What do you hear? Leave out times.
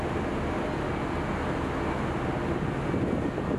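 Steady, loud machinery drone aboard a Great Lakes self-unloading freighter as its conveyor boom swings back into place, with brief high tones coming and going over it.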